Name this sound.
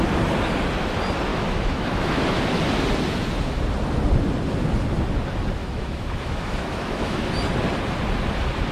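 ocean waves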